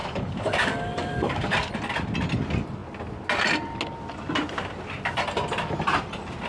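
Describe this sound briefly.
Grip cart loaded with metal C-stands rolled over a metal liftgate and into a van's cargo floor: casters rolling with repeated rattling and clanking of the stands and cart frame.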